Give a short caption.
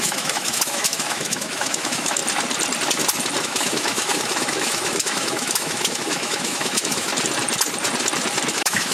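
1927 Associated Chore Boy 1 3/4 hp single-cylinder stationary engine running steadily, driving a reciprocating water pump through its pushrod, with a continuous rapid mechanical clatter and knocking.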